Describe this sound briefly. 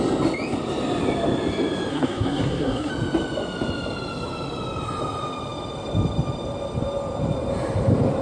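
Keikyu electric train running, with steady wheel and rail noise.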